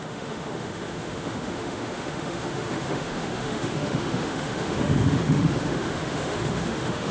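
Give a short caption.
Steady rain falling.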